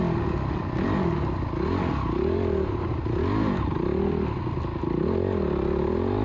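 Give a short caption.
Dirt bike engine revving hard, its pitch climbing and dropping back again and again as the rider opens and shuts the throttle and shifts gears.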